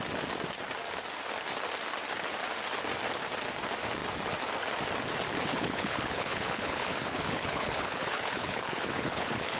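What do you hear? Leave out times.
Heavy rain falling steadily, with wind blowing.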